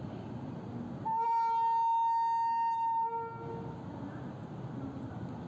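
WAP-7 electric locomotive's horn sounding one long blast of about two seconds, a loud steady tone with a low undertone at its start and end, over the steady rumble of the station.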